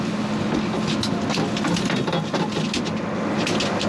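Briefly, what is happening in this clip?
Boat engine idling with a steady low hum, with scattered sharp clicks and knocks.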